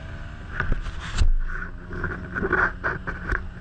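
Off-road vehicle engine running steadily at low revs in deep mud, with a run of sharp knocks and clatter starting about half a second in.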